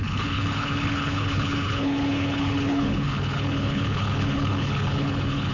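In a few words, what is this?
sound effect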